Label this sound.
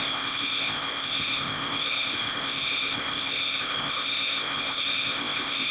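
insects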